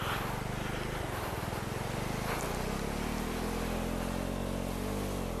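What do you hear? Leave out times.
Bajaj Dominar 250's single-cylinder engine pulling a motorcycle through a water crossing at low speed.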